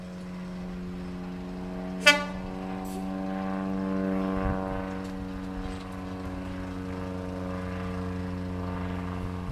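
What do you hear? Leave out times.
Class 121 'bubble car' diesel railcar pulling away and approaching, its engine drone steady and growing louder.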